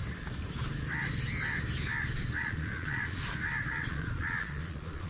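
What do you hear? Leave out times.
Crows cawing in several bouts of short, quickly repeated calls, over a steady low rumble.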